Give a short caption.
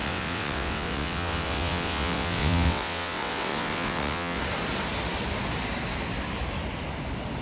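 City traffic noise from wet roads and an elevated expressway, a steady hiss and rumble.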